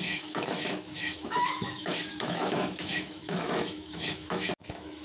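A steel ladle scrapes and knocks against a granite-coated nonstick pan as it keeps stirring roasting vermicelli in ghee, in irregular strokes. The strokes stop suddenly about four seconds in.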